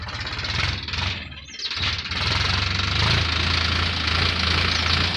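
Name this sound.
tractor engine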